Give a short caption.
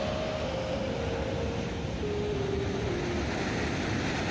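Sea surf washing up on the beach, swelling and easing, with wind rumbling on the microphone.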